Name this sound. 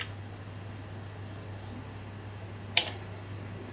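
computer mouse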